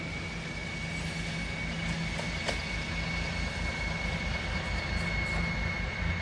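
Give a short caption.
Freight wagons rolling past behind a TEM2 shunting diesel locomotive, their wheels clicking quickly over the rail joints.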